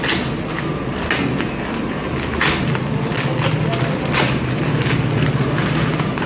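Plastic packaging crinkling and rustling as clothing is handled and pulled out of its wrapper, with sharp crackles about once a second. A low steady hum runs underneath through the middle.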